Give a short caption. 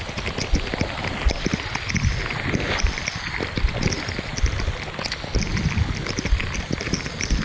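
Hurricane-force wind gusting hard against the microphone in heavy driving rain, a dense rushing roar with rumbling buffets and many sharp ticks of rain hitting, as someone moves through street floodwater.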